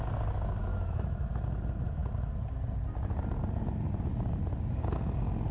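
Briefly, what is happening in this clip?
Indian Chief 116 V-twin with a Stage 1 exhaust and Stage 2 tune running under way.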